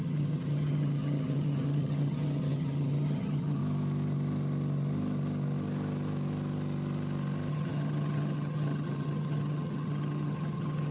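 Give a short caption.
A Yamaha Fazer 600's inline-four engine starts and settles into a steady idle.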